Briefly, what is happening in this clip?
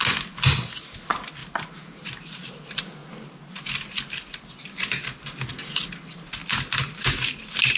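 LEGO Technic plastic pieces clicking and clacking as parts are pried off the model by hand.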